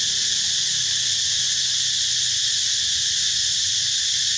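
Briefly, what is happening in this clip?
Steady, unbroken high-pitched chorus of many insects.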